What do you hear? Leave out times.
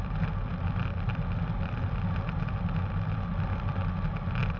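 Steady low rumble of wind and road noise on a GoPro camera's microphone while cycling.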